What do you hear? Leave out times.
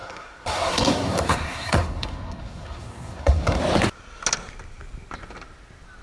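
Skateboard wheels rolling in stretches, broken by a series of sharp clacks and thuds as the board lands and strikes the ground during tricks.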